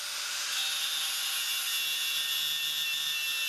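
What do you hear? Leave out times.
Electric angle grinder with an abrasive sanding disc grinding the steel of a knife's guard and blade. Its whine wavers in pitch as the disc is pressed against the metal.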